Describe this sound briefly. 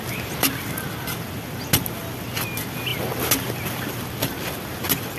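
Small hand hoe chopping into damp soil to dig groundnut planting holes.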